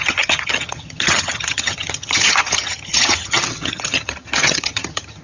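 Foil wrapper of a trading-card pack being torn open and crinkled by hand, in irregular crackling bursts.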